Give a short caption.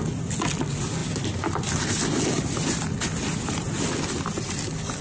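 Hands digging into and squeezing dry, powdery dirt with small pebbles and dried leaves in a bucket: gritty crunching and crackling with scattered sharp clicks.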